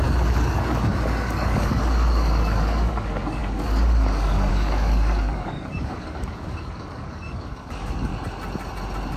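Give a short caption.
Heavy diesel truck engine running with a steady low drone as the loaded log truck tows a trailer carrying a tractor.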